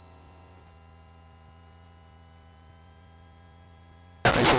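Light aircraft's cockpit intercom audio between transmissions: a quiet steady hum with a thin high whine that rises slowly in pitch for about four seconds as engine power is added, then holds. A loud burst of intercom sound cuts in near the end.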